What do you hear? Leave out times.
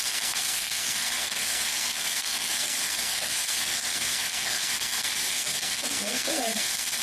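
Bell pepper and onion strips sizzling steadily in a hot grill pan as they are turned and stirred with tongs.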